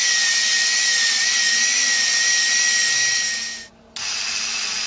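Proxxon BSE electric mini belt sander running with a steady high whine over a hiss as its belt sands wood. The sound fades out a little after three seconds, and after a brief silence only a fainter hiss remains.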